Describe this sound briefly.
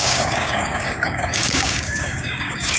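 Small fish wriggling and flapping on a wet, muddy net: irregular soft wet slaps, squelches and drips.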